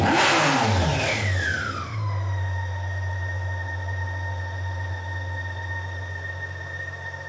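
BMW K1600 GTL's warmed-up inline-six engine revved twice with quick throttle blips, the second one longer, then dropping back to a steady idle about two seconds in. It revs freely and runs smoothly with no misfire, the faulty ignition coil on cylinder two and the spark plugs having been replaced.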